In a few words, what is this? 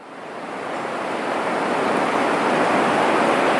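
ocean waves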